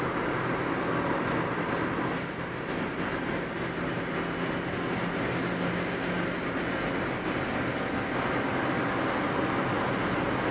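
Honda Civic 1.6 i-VTEC four-cylinder engine running at high revs, around 5,000 to 6,000 rpm at motorway speed, heard inside the cabin over steady road and wind noise. The engine's hum holds steady, then eases somewhat about six seconds in.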